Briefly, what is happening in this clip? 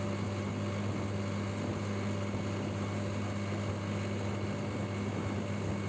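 New Holland 3630 Super Plus tractor's three-cylinder diesel engine running at a steady hand-throttle setting while the tractor drives along the road. It makes an even, unchanging drone with a strong low hum.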